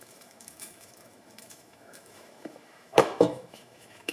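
A faint sprinkle of ground pepper shaken from a tin over raw chicken, then two sharp knocks a little after three seconds as the tin is set down on the granite countertop, and another knock near the end.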